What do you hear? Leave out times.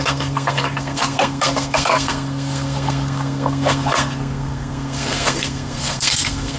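Irregular knocks, clicks and clatters of camp gear being handled and packed away.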